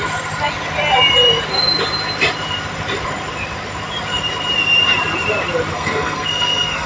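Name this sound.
freight train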